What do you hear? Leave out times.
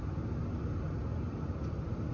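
Steady cabin noise of an Airbus A320 in its climb, heard from a window seat over the wing: the drone of its CFM56 engines and the rush of air.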